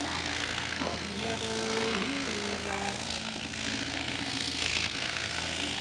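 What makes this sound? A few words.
airplane engine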